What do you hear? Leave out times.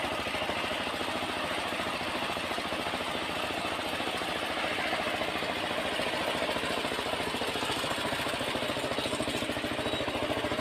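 Power tiller's single-cylinder diesel engine running steadily under load, belt-driving a homemade water pump, with water gushing hard from the pump's outlet pipe.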